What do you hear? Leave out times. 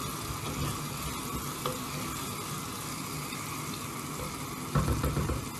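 Onion and tomato frying in oil in a clay pot, a steady sizzle as a wooden spoon stirs them.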